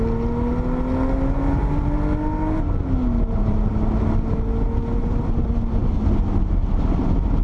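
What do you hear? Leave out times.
Porsche 930 Turbo's air-cooled turbocharged flat-six heard from inside the car while lapping a race track.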